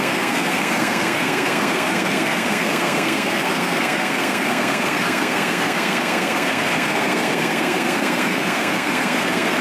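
Flash flood: a torrent of muddy floodwater rushing down a street, a loud steady rush that never lets up.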